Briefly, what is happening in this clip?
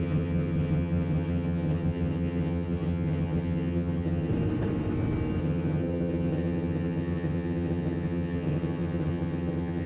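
Jet airliner cabin noise during the takeoff roll and initial climb: engines running at takeoff thrust, with a steady whine of several tones over a heavy low rumble.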